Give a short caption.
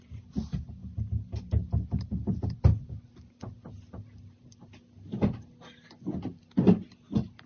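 Plastic Lego Technic parts rattling and clicking as they are handled and pressed together, with soft knocks on the work surface.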